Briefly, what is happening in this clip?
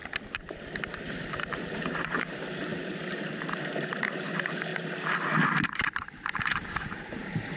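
Muffled water noise picked up by an underwater camera.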